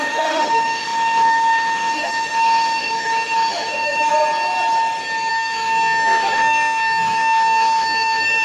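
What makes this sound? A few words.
siren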